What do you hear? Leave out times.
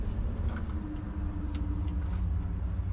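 Steady low rumble of motor vehicles running, with a few small scattered clicks on top.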